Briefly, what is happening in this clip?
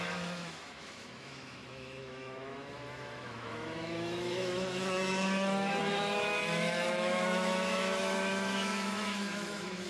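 Several 125cc Parilla Leopard two-stroke kart engines running on track, their pitch rising and falling as the karts accelerate and slow past.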